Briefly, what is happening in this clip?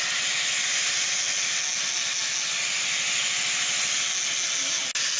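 Electric angle grinder with a sanding disc sanding carved wood: a steady, high abrasive hiss over the motor's whine, which wavers slightly in pitch as the disc is pressed against the workpiece.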